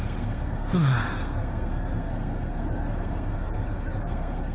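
Steady low hum inside a BMW's cabin while driving. About a second in, a short sigh from the driver drops in pitch.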